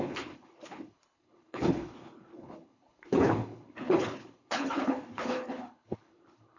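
Footsteps thudding and crunching on loose rubble and debris: a run of sudden steps and knocks about a second apart, the loudest a little past the middle.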